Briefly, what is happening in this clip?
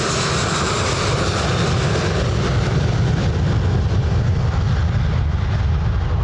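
Airbus A321-231's twin IAE V2500 turbofan engines at takeoff power through the takeoff roll and climb-out.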